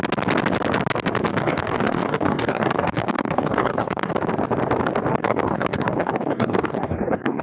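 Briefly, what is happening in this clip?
Wind buffeting the microphone of a phone filming from a moving car, a loud steady rush full of crackles, over the car's road noise.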